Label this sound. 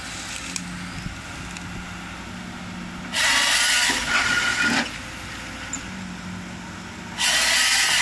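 tree harvester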